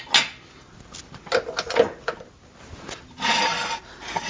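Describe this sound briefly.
Handling noise of a steel jack stand and a rubber hockey-puck adapter being fitted under a car: several sharp clicks and knocks.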